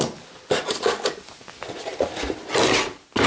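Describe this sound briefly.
Cardboard packaging being handled: short scrapes, rustles and light knocks as the inner paper case is opened and the metal router lifted out.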